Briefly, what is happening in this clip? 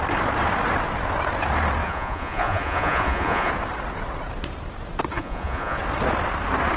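Kitchen knife knocking and scraping on a wooden cutting board while merguez skins are cut away, a few sharp knocks over a soft rustling noise.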